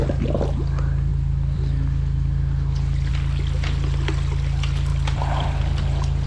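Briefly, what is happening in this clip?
Storm water churning and gurgling in a flooded drain pit around a high-pressure jetter hose, over the steady low drone of the jetter's engine.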